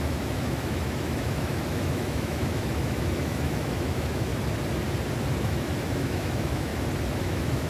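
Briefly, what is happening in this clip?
Steady rush of a mountain river's water flowing over rocks, an even unbroken noise.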